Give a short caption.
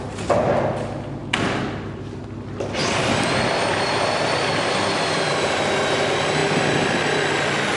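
Power saw with a long blade cutting through sculpture material, a loud, pulsating buzz.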